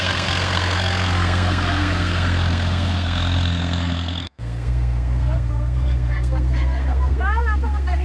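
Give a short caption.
A passenger vehicle's engine running with a steady low drone.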